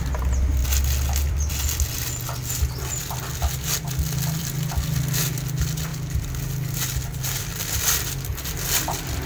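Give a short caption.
Clear plastic packaging bags rustling and crinkling as they are handled and opened, with frequent small crackles and clicks.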